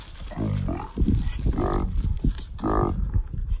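Two drawn-out, pitched calls about a second apart, over a constant low rumble of wind on the microphone.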